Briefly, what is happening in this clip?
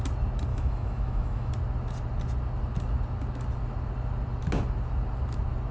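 Scattered computer keyboard key presses.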